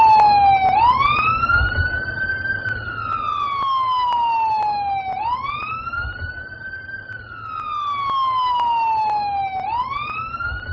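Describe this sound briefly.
Emergency vehicle siren wailing in a slow, even cycle.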